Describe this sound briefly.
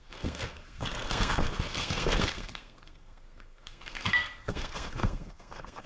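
Cardboard box and plastic-bagged wagon parts being handled.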